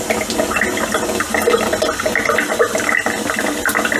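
Thin stream of water running from a kitchen tap and splashing into a stainless-steel sink as a cat drinks from it: an irregular patter of small splashes and trickling.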